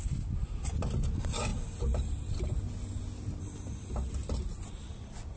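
Steel wheel-dolly adapter plate knocking and scraping against a car's wheel hub and studs as it is turned by hand to line up the bolt holes, with a few sharp knocks in the first couple of seconds over low rumbling handling noise.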